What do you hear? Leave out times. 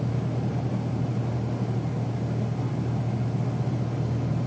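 Steady cabin drone of a Dodge Dakota pickup driving slowly on a snow-covered highway: a low engine hum mixed with tyre and road noise.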